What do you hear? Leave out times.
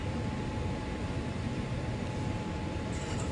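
Steady in-flight cabin noise of a Boeing 787 airliner: jet engines and airflow heard from a window seat over the wing, with a steady high hum running through it.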